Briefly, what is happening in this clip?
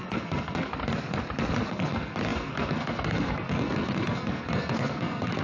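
Fireworks display: aerial shells bursting in a rapid, almost continuous barrage of overlapping booms.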